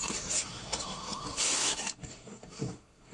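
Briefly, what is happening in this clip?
Cordless drill driving hinge screws in short runs.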